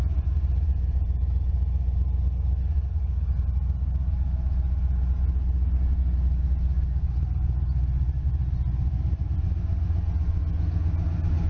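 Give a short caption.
1988 Mustang GT's 5.0-litre (302) small-block Ford V8 idling through stainless headers, an H-pipe and Mac Pro dump mufflers with turndowns: a loud, steady, deep exhaust rumble.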